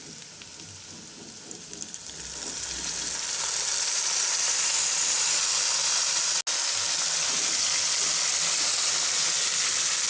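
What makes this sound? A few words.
frying food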